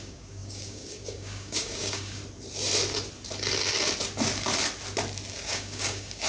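Red plastic saucer being set into a hole in sand and pressed down by hand: faint scraping, crinkling and light clicks of sand and plastic, loudest about two and a half to four and a half seconds in.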